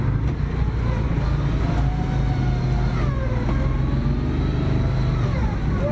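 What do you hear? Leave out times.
Off-road vehicle engine running under load while driving through mud, its pitch rising and falling as the throttle changes.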